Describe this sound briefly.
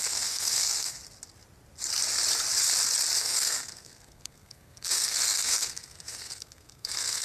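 Nine-banded armadillo rooting through dry leaf litter.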